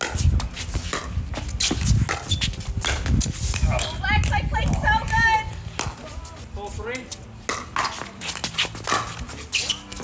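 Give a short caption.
Pickleball paddles striking the hollow plastic ball in a doubles rally: a series of sharp pops at irregular intervals.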